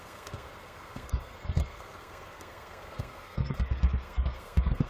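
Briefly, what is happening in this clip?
Computer keyboard keys being typed as dull, low thumps: a few single keystrokes.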